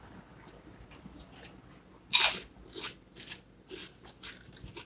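Close-up crunching and chewing of a crispy fried strawberry twist: a string of short crunches, with one loud bite about two and a half seconds in.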